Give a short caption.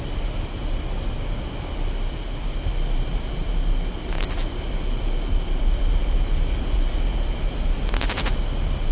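Katydid calling.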